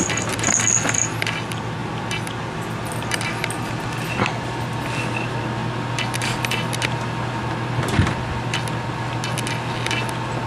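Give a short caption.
Metal tags on a small dog's collar jingling irregularly as it moves about, with scattered light taps and clatter.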